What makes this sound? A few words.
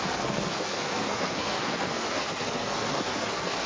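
water splashing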